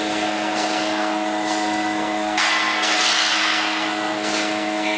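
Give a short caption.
Loud, steady mechanical hum with a constant drone under a noisy rush.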